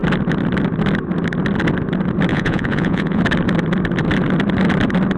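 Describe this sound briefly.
Wind rushing over a bike-mounted camera's microphone while riding at speed, mixed with road and tyre rumble and frame vibration, a loud steady noise.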